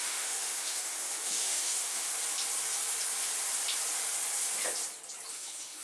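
A shower runs, its spray pattering steadily in the tub behind the curtain, then shuts off about five seconds in.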